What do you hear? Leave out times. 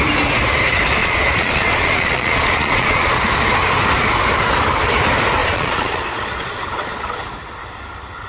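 Amtrak Siemens ACS-64 electric locomotive leading a passenger train past at speed. The noise builds.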